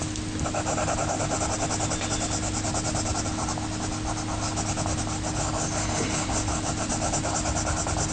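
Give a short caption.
Pencil scratching on paper in repeated shading strokes.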